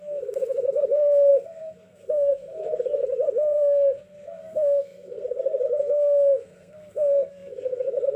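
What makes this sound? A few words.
dove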